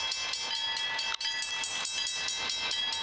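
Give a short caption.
Level-crossing warning bell ringing in a fast, steady beat.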